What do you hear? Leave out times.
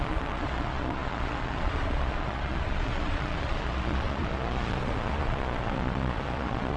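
Steady rush of running water along a water slide, with no breaks or separate impacts.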